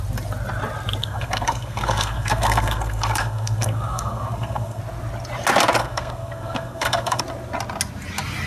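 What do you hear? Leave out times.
Pool brush on a long pole sweeping through the water, splashing and sloshing as it scrubs algae off the pool walls.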